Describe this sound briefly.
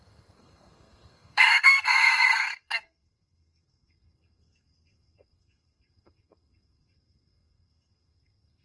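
Junglefowl roosters crowing.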